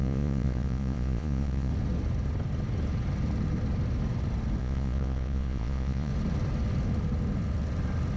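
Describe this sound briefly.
Single-seat turbine helicopter built to an Eagle R&D design, heard in cruise flight from inside its cockpit: a steady, dense low rotor rumble with constant whine tones above it.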